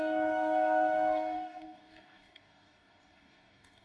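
Train horn sounding a steady chord of several held tones, stopping about one and a half seconds in and fading out by two seconds. After it, only a few faint clicks are heard.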